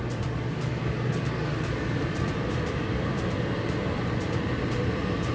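Steady low machinery drone aboard a ship, engine and ventilation hum filling the galley, with a faint tick about twice a second.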